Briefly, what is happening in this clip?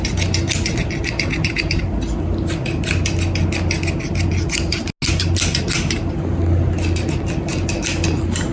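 Scissors snipping in repeated runs of quick snips, with short pauses between the runs, over a steady low hum.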